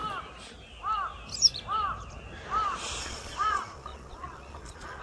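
A bird calling over and over, six short calls a little under a second apart, faint. A smaller bird chirps briefly twice.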